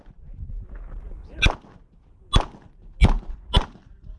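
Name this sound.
pistol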